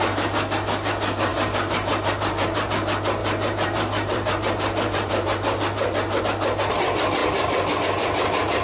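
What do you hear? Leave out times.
Electric chaff cutter chopping green fodder stalks: a rapid, even run of chopping strokes from the flywheel-driven blades over the steady hum of its electric motor.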